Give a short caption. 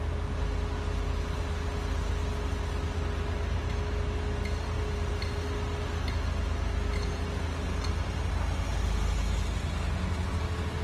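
Caterpillar 330B excavator's diesel engine running steadily as it swings and loads soil into a dump truck.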